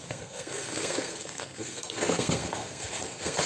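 Cardboard shoebox and tissue paper being handled and the box turned over: irregular rustling, scraping and light knocks.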